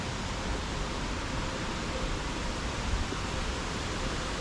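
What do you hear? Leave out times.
Steady rushing noise of falling water from the Varone waterfall in its gorge.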